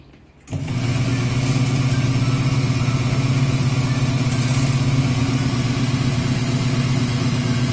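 A small folding washing machine's motor starts about half a second in, after a couple of faint clicks, and runs with a steady hum.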